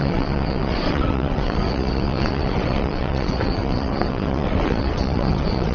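Outdoor city background while walking: a steady low hum of distant traffic with a thin, steady high tone over it, and a few faint footsteps on a paved path.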